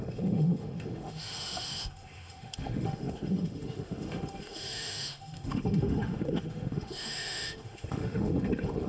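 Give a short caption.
Scuba diver breathing through a regulator underwater.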